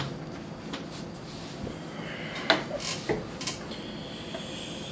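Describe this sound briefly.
Sandwich-making sounds: a plastic bread bag rustles and bread is handled, with a few small clicks.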